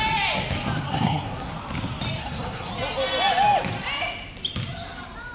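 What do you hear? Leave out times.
A basketball bouncing and sneakers squeaking on a hardwood gym floor during play, with players' voices in the gym.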